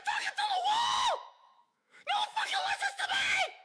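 A person's high-pitched screeching voice, in two long screeches with wavering, gliding pitch. The first breaks off about one and a half seconds in; the second starts a little after two seconds and stops near the end. It is a mock dinosaur screech voicing a toy T-rex hand puppet.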